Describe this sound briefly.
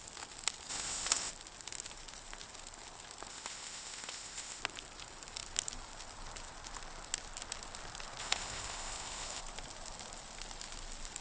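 Redwood model house burning fully ablaze.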